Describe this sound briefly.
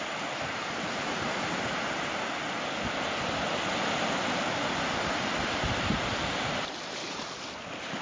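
Waves washing onto a sandy beach in strong wind, with gusts buffeting the camcorder's built-in microphone as low rumbles.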